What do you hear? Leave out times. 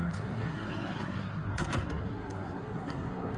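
Rear ramp door of an enclosed cargo trailer being unlatched and lowered.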